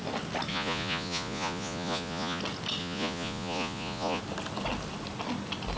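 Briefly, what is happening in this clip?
A person chewing and crunching mouthfuls of spicy octopus salad with raw vegetables such as lettuce, close to the microphone. Crisp crunches and bites come at irregular intervals throughout.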